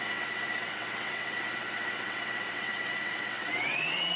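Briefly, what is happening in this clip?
Bosch food processor motor whirring as it blends chickpeas into hummus.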